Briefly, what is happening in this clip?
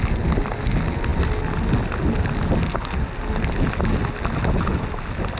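Steady spattering of water on the car's rear hatch.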